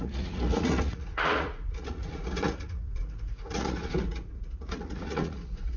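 A coil of nickel-copper brake line tubing being handled and uncoiled: scattered scrapes, rattles and light clicks of the metal tubing, with a louder rasping scrape about a second in.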